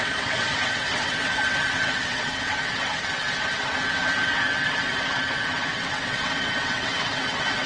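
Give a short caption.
Case IH combine running while cutting and threshing soybeans.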